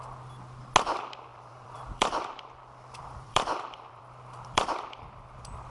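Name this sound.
gunshot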